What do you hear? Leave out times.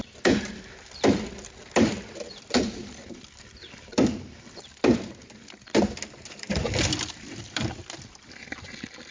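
Machete chopping into a green bamboo culm.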